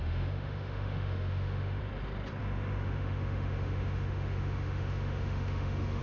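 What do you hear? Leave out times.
Diesel engine of an ACE 12XW hydra crane running steadily while it pulls a stuck truck by a tow cable.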